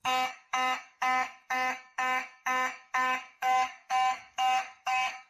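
Simplex 2901-9838 fire alarm horn sounding in even, loud pulses about twice a second. This is the system's alarm signal, set off by the Simplex 2098-9201 smoke detector under test.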